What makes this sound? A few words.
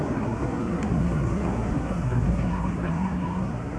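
background noise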